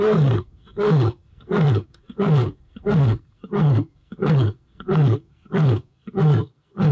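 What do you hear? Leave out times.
White male lion roaring.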